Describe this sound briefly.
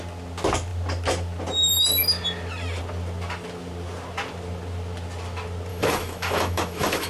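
Footsteps going down basement stairs: a run of irregular knocks and creaks from the steps.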